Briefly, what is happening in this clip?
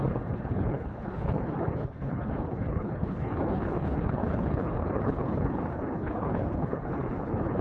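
Loud, steady wind rumble on the microphone of a camera moving along a road.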